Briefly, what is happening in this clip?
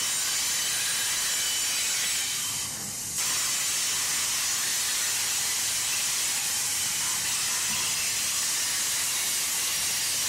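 Steel wheels of a double-stack intermodal freight train rolling past on a curve: a loud, steady, high-pitched hiss and grind of wheels on rail, with thin squealing tones that come and go.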